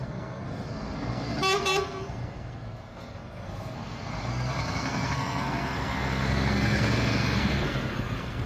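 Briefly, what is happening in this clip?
2011 Scania P360 tipper's nine-litre five-cylinder diesel engine running as the truck drives.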